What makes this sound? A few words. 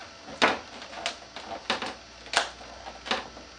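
vinyl wrap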